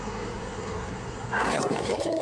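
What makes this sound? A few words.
dog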